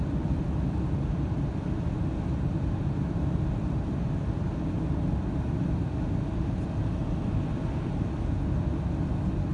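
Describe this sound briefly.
Steady low rumble of a car driving on a wet, snowy highway, heard from inside the cabin: tyre and road noise with the engine beneath, unchanging throughout.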